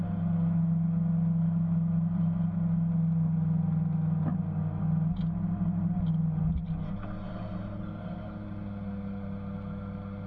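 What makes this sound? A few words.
boat engine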